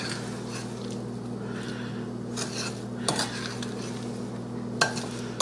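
A utensil stirring sugar- and flour-coated blackberries in a glass bowl. Soft scraping is broken by a few light clicks against the glass, over a faint steady low hum.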